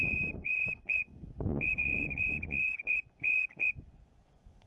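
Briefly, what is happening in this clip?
A duck whistle call blown in two quick runs of short, even-pitched toots, about a dozen notes in all, with breath rushing under each note. It is used to call in shovelers.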